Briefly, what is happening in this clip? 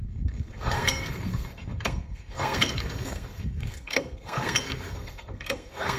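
Small gas engine on a portable air compressor being pull-started: about four or five rip-starts of the recoil cord, each a short whirring crank that dies away without the engine catching. The engine is not getting fuel.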